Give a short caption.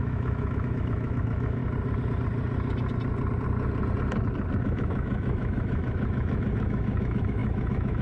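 An engine running steadily at an even speed.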